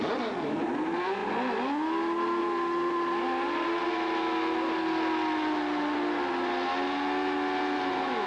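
Drag motorcycle engine revved hard and held at high revs for several seconds during a burnout, with a short dip partway and a drop near the end. A second bike's engine revs alongside.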